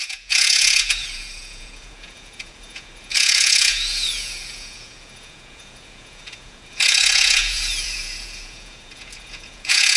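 Impact wrench hammering in four short bursts on the bearing-cap bolts of a 1963 GMC 305 V6 bottom end, loosening them for teardown; after each burst its motor whine falls away as it spins down.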